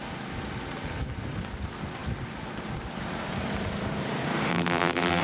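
Farm tractor engine running, growing louder about three and a half seconds in as the tractor comes close.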